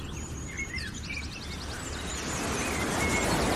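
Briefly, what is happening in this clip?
Nature ambience used as a background track.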